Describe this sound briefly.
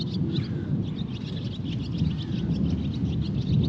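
Small birds chirping in quick, repeated short notes, over a steady low background rumble.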